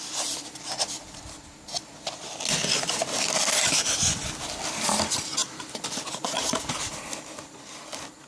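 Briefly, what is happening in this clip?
A cardboard box being opened and handled, with scattered rustles and a few sharp knocks.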